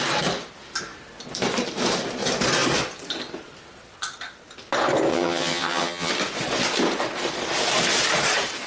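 A small knife slitting the packing tape on a cardboard box in a few scraping strokes, then, after a short pause and a sudden sharp click about five seconds in, the cardboard flaps being pulled open with continuous rustling and scraping.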